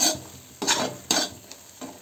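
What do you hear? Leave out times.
Perforated steel spatula stirring and scraping thick onion-tomato masala that is frying in oil in a metal kadai, in about half a dozen uneven strokes over a faint sizzle.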